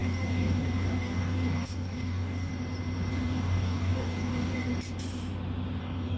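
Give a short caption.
Volvo EC210 BLC excavator's diesel engine and hydraulics working steadily as it digs under a running crusher and screening plant, whose machinery adds a continuous low mechanical hum.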